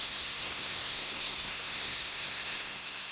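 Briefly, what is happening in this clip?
Aluminium pressure cooker venting steam.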